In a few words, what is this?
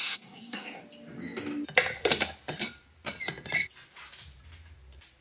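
shower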